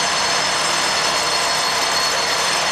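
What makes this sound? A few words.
fire engine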